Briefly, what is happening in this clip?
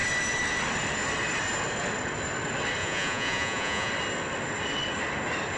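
Union Pacific intermodal freight train's container and trailer cars rolling steadily past close by, a continuous rumble of steel wheels on rail with high-pitched wheel squeal held over it.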